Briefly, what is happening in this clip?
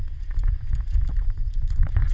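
Mountain bike riding fast down a dirt trail: heavy wind rumble on the microphone under constant rattling and knocking of the bike over bumps, with tyre hiss on loose dirt.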